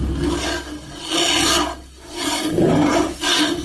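A rasping, scraping noise that swells and fades about four times over a low steady hum.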